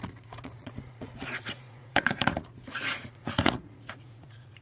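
Power banks being set down and shuffled on a cutting mat: a few hard clacks and a scrape as the cases knock together, the loudest a little over two seconds in and again about three and a half seconds in, over a steady low hum.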